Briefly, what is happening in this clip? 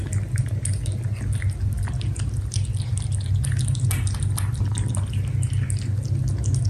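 Cats and kittens lapping a creamy liquid treat from bowls and a plate: many quick, faint wet clicks, over a low steady hum.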